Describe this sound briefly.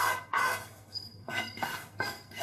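Wooden spatula scraping roasted gram flour paste out of a pan into a glass bowl.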